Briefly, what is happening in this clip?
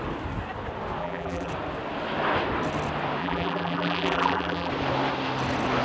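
Lockheed C-130J Super Hercules with four turboprop engines and six-blade propellers, making a low pass.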